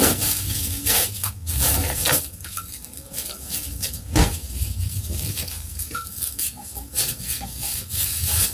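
A spatula scraping a thick ground-chicken mixture out of a blender jar in several noisy strokes, with one sharp knock about four seconds in as the jar is tapped.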